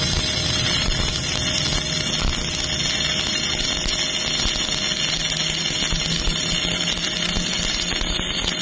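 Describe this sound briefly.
Stick (shielded metal arc) welding arc crackling and hissing steadily as a coated electrode runs a horizontal fillet weld along a steel T-joint.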